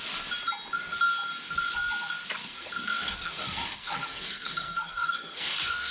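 Hay rustling in bursts as it is pushed and pulled around a wooden cattle manger by hand, with a few low knocks against the wood. A thin, high ringing tone keeps breaking off and coming back.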